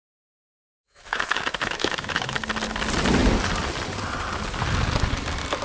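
Silence for about a second, then a dense, steady crackling patter starts abruptly and runs on at an even level.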